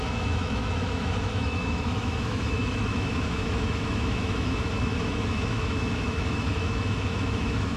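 Steady low rumble of gas-fired hot water boilers running, the just-restarted Laars Pennant among them with its new burners lit. A faint steady high tone runs over the rumble and stops near the end.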